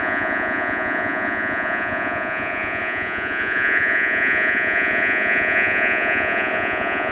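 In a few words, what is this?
RC tank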